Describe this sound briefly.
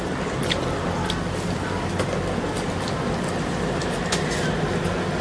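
Steady low mechanical hum and rumble, with a few faint clicks.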